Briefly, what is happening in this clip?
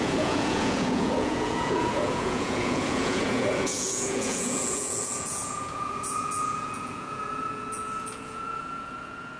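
S-Bahn Stuttgart electric multiple unit pulling away and accelerating past, its traction motor whine rising steadily in pitch.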